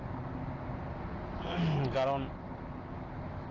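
A steady rushing background noise, continuous under a pause in a man's talk, with one short voiced sound from him about one and a half seconds in.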